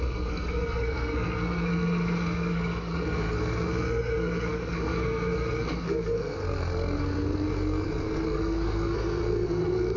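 Zetor 4011 tractor's four-cylinder diesel engine running hard as the tractor is driven. About halfway through, its pitch dips, then climbs steadily as it picks up revs again.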